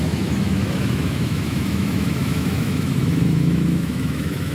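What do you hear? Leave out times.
Massed motorbike and scooter engines idling and pulling away in a crowd of traffic as a level crossing reopens, a steady engine drone.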